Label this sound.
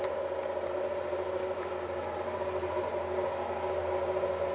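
motorcycle engine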